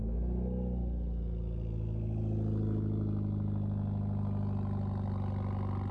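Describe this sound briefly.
Hyundai Genesis Coupe 2.0T's straight-piped turbocharged four-cylinder starting up: a brief crank.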